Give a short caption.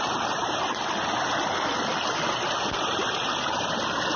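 Small forest river running steadily over rocks, a constant rushing of water.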